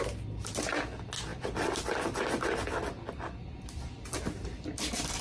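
Clear plastic wrapping on a boxed item crinkling and rustling as it is handled, in irregular crackles that grow busier and louder near the end.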